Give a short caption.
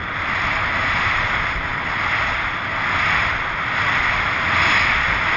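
Skis running through deep fresh powder snow with a steady rushing hiss.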